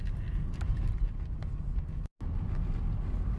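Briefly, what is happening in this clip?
A vehicle driving on a rough dirt and gravel road, heard from inside the cabin: a steady low rumble of engine and tyres with scattered knocks.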